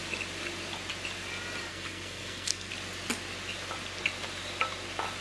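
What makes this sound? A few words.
cat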